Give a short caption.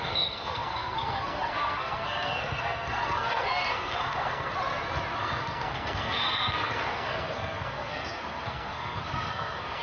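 A volleyball being hit and bouncing during rallies on an indoor court, a few sharp impacts standing out over steady chatter and calls from many players and spectators in a large, echoing hall.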